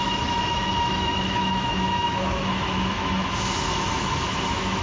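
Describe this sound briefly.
High Capacity Metro electric train pulling out of the platform and running past.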